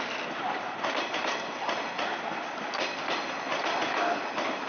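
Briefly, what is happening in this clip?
Kintetsu electric train moving through the station.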